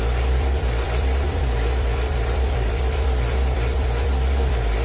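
Mitsubishi 4D56 four-cylinder diesel engine idling steadily, freshly set up after valve clearance and injection pump adjustment, running smooth and dry without harshness.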